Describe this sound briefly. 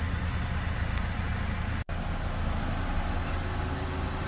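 Car engine idling, a steady low hum heard from inside the car.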